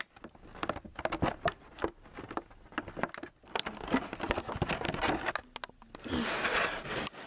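Clear plastic toy packaging crinkling and crackling in the hands as it is pulled open, a quick run of sharp crackles with a louder rustle about six seconds in.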